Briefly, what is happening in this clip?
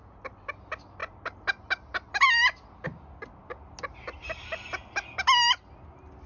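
Hens clucking in a quick, steady run of short notes.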